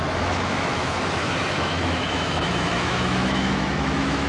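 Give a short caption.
Street traffic.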